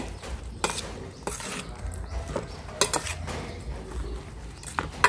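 Metal spoon tossing a chopped tripe salad in a stainless steel bowl: irregular clinks and scrapes of spoon against the bowl, with the soft rustle of the stirred salad between strikes.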